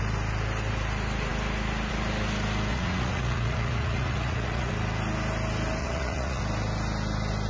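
A 16 hp lawn tractor with a 38-inch mower deck running at a steady engine speed while mowing tall grass, its steady hum growing slightly louder around the middle as it passes.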